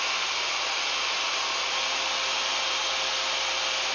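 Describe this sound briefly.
Three-inch polishing machine running steadily, its yellow foam pad working a tail-light lens: a constant whir with a faint whine that holds the same level throughout.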